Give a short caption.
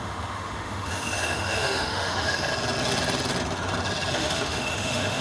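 Wood lathe running.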